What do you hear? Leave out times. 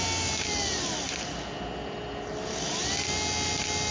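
IG-32RGM planetary geared DC motor running under a speed controller, with a rising whine as it speeds up, a steady whine and light regular ticking at speed, and a falling whine as it slows.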